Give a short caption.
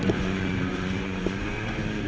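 Jet ski engine running at a steady high pitch.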